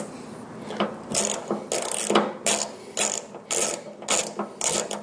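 Ratchet wrench clicking in short runs, about two strokes a second, as a 10 mm bolt is driven back in to fasten a hood-strut bracket.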